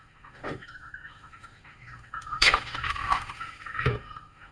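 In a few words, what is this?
stirring pot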